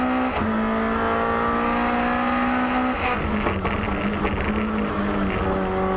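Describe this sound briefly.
BMW M3 E30 Group A rally car's four-cylinder engine heard from inside the cabin, driven hard: the engine note climbs under full throttle and drops sharply at each gear change, over and over through the stage.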